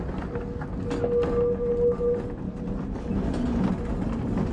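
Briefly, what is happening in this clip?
Lisbon heritage tram running on street rails, heard from on board.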